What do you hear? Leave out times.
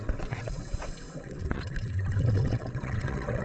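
Underwater sound picked up through an action camera's waterproof housing: muffled water movement and bubbling.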